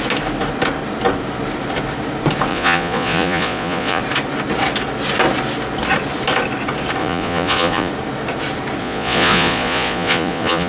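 Small, irregular clicks and taps of thin-wired plastic connectors being handled and pushed onto motherboard header pins inside a metal PC case, with a brief rustle about nine and a half seconds in.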